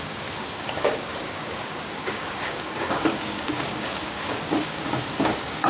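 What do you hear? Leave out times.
Chopped dried shrimp and garlic sizzling in a wok.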